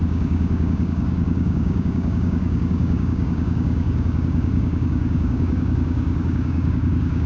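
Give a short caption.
ATV engines in deep mud: one engine revs up and down repeatedly as the quad pushes through the mud hole, over the steady running of another ATV nearby.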